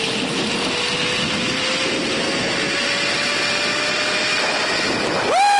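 Zipline trolley running fast along a steel cable with wind rushing over the phone's microphone; the pulley's whine rises slowly in pitch as the rider gathers speed. Near the end a rider whoops, a long held call that falls away.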